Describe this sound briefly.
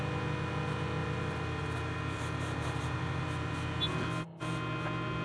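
xTool M1 laser cutter running a cut in acrylic.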